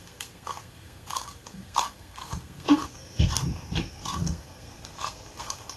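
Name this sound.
twisty puzzle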